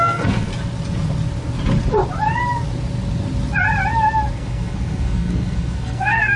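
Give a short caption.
Kittens mewing.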